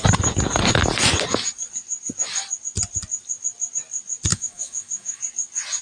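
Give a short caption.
Computer keys and clicks as numbers are typed into a calculator.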